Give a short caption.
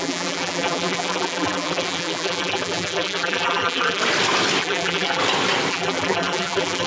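Chicken pakoda deep-frying in several kadais of hot oil: a steady, busy sizzle.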